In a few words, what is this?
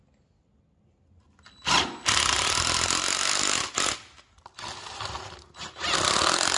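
power drill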